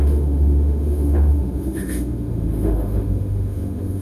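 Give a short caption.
A 1/4-inch stainless steel bolt being bent back and forth by hand: handling noise over a low rumble.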